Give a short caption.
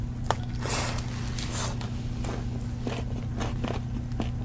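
Close-up crunching bites and chewing of crispy fried chicken.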